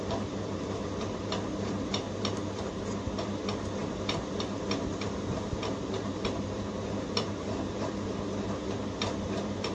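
Light, irregular clicks and taps of a smartphone's plastic frame and circuit board being handled in the fingers, a few per second and unevenly spaced, over a steady low electrical hum.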